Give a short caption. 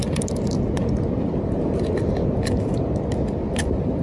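Thin metal blade scraping and picking at the moss and crusty growth on a small turtle's shell: irregular small scratches and clicks, a few sharper ones, over a steady low background rush.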